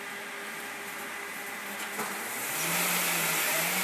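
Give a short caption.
Turbocharged Mitsubishi Lancer Ralliart on a chassis dyno: the engine idles.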